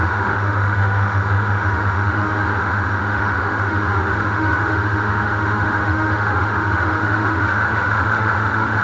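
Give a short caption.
Airboat's engine and air propeller running steadily at cruising speed while the boat skims across shallow water, loud and unchanging in pitch.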